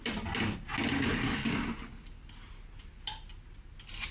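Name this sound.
baking tray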